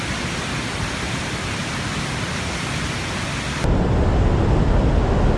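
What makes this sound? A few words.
waterfall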